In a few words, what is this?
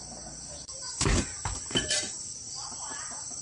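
rooster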